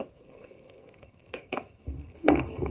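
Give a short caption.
Handling noise from putting on a hairband and pulling the hair back: scattered sharp clicks and rustles.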